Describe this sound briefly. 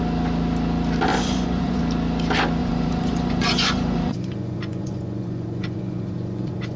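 Canned mackerel heating in a nonstick pan on an electric hot plate, with a spatula clicking and scraping against the pan over a steady electrical hum.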